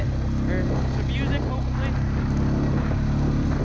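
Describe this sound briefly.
ATV (four-wheeler) engine running as it is ridden, its pitch shifting with the throttle.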